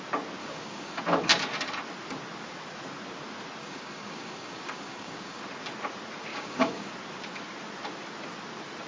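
Light knocks and clicks of a wooden-framed clear plastic cab top being handled and shifted into place, a quick cluster of them about one and a half seconds in and a single sharper knock near seven seconds.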